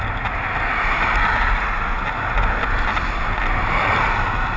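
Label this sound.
road traffic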